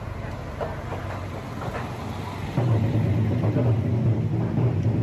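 Diesel railcar moving slowly alongside a station platform, its underfloor diesel engine running with a steady low hum. The engine gets markedly louder about three seconds in as the car comes close.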